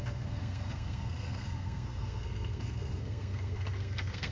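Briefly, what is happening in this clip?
Rock buggy's engine running loud under load as it crawls up a steep dirt and rock climb, its pitch rising and falling as the throttle is worked.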